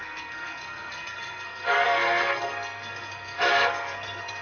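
Amtrak locomotive's air horn sounding the grade-crossing signal as the train approaches at speed: a long blast of about a second, a short blast, then another long blast starting near the end, over the low rumble of the oncoming train.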